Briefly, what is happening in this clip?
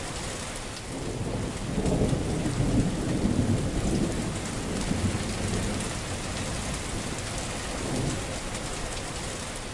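Heavy rain falling steadily on a wet road.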